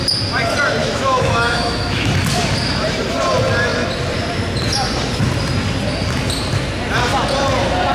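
Basketball dribbled on a hardwood gym floor during play, with players and spectators calling out. It all echoes in a large hall.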